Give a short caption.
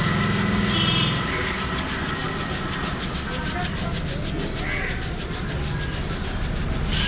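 Hands rubbing and kneading a man's scalp and hair during a barber's head massage, over a steady low rumble of street noise.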